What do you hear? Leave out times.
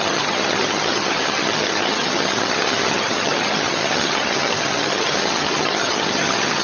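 Heavy rain falling steadily on broadleaf forest trees: a dense, even hiss of drops on leaves.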